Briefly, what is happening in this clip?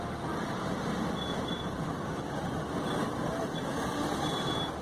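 Tourist road train running along the street, heard from aboard.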